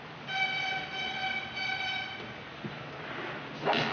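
A horn sounding for about two seconds: one steady high tone with a brief break partway through. Near the end comes a short, loud rush of noise.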